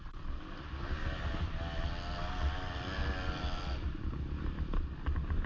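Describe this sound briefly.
Motocross bike engine revving.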